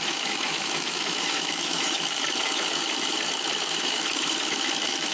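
Sewing machine with a buttonhole attachment running fast and steadily, stitching a zigzag buttonhole; the stitching stops right at the end.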